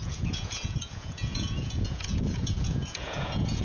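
Low, gusty rumble of wind and handling noise on a handheld camcorder's microphone while it is carried, with scattered light clicks and clinks.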